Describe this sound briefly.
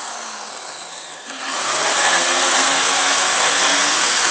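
Corded electric drill boring into a wooden board.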